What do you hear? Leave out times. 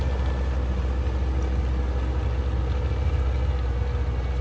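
Belarus 925 tractor's diesel engine running under load while its rear-mounted rotary tiller churns dry soil, a steady low drone.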